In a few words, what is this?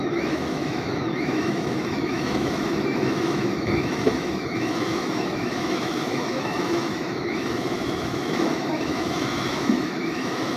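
electric drill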